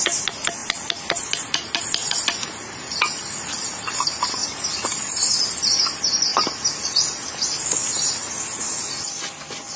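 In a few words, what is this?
insects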